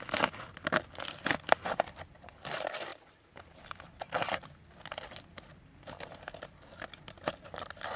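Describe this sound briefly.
Aluminium foil being crinkled and pulled open by hand, in irregular bursts of crackling rustle, as it is unwrapped from a baked chicken.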